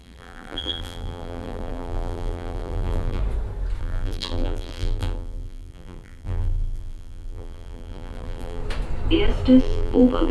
a second recording of the same elevator - now driving downwards
soundmap d - social ambiences and topographic field recordings
Wolfsburg, Germany